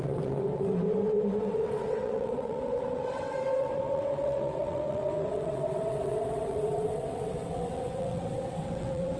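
Automatic carpet-wringing machine's drum spinning up under its electric motor: a steady whine that rises slowly in pitch as it gathers speed.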